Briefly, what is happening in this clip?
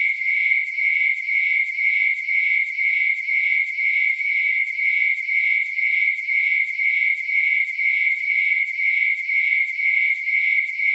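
Crickets chirping in a steady, even rhythm, a continuous high-pitched trill that never pauses.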